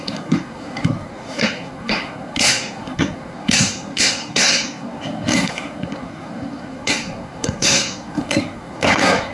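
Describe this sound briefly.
Knife chopping garlic on a hard glass cutting board.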